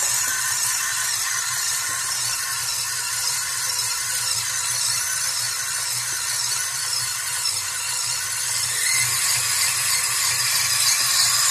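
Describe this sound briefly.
Working model of a turbofan jet engine, switched on from its throttle box and running: a high whine with a rushing hiss.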